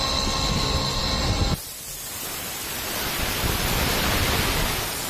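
A 3-axis vertical machining centre end-milling a brass part under flood coolant: a steady high whine of spindle and cutting for the first two seconds, then an abrupt change to a loud, even hiss of coolant spray that swells toward the end.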